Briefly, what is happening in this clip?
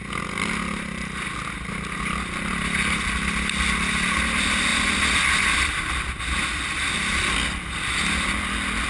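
Motocross bike engine heard from an onboard camera.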